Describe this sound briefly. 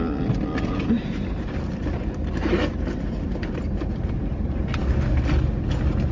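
Small rustles and clicks of someone moving about in a car's front seat, handling hair and things beside the seat, over a steady low rumble.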